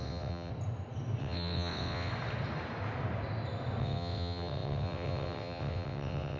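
Basketball game on a hardwood gym floor: the ball being dribbled and sneakers squeaking in short high chirps, the clearest about one and a half seconds in, over a steady background of voices in the echoing gym.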